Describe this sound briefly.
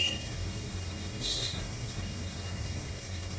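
Crane truck's engine running steadily.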